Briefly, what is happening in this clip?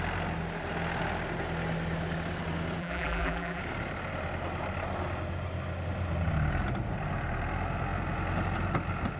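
Diesel engines running under load.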